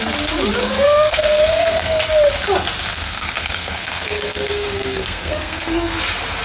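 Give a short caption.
Shredded vegetables sizzling as they stir-fry in a steel wok, with a spoon clinking and scraping against the pan.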